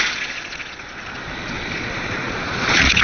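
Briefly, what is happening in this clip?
Shallow sea surf sloshing around a camera held at water level.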